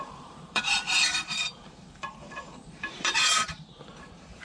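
A knife blade scraping across a wooden chopping board three times, about a second in, a little past halfway, and near the end, pushing chopped onion and garlic off into a pan.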